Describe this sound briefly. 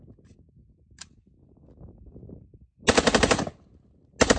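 Two bursts of rapid automatic fire from a drum-fed AR-15-style rifle.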